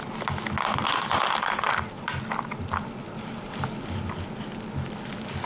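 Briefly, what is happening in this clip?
Baby macaque crunching and chewing candy, with irregular clicks and rattles as it handles a plastic toy plane filled with sweets.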